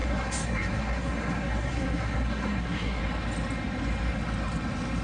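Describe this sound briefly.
A car engine idling steadily with a low rumble, and a few light clicks.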